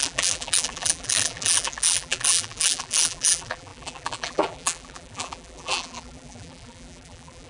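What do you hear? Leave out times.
Hand socket ratchet clicking as bolts on the engine are loosened: a few short bursts of clicks.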